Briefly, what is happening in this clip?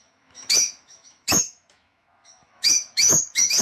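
Lovebirds calling.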